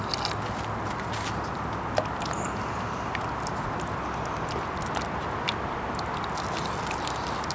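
Campfire crackling under a pot of simmering chili while a wooden spoon stirs the thick chili, with scattered small clicks and one sharper click about two seconds in.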